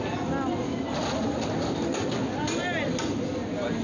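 A few short chirping calls, each an arched, quickly repeated note, sounding over a continuous murmur of background voices and low hum, with a few light clicks.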